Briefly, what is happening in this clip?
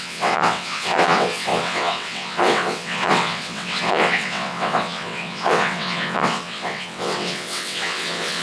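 Liquid sloshing and splashing with irregular sharp knocks over a steady low hum.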